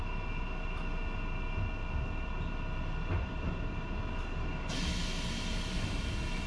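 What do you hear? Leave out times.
Keifuku Randen tram running along the track, heard from the driver's cab: a steady low rumble with steady high motor tones and scattered clicks from the rails.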